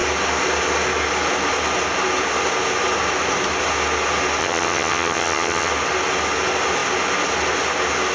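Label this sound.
lathe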